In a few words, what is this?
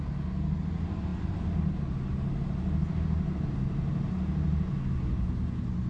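bus engine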